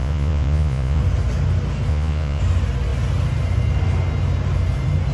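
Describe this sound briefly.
Steady low rumble of a Tri-Rail diesel commuter train in motion, heard from inside a passenger coach.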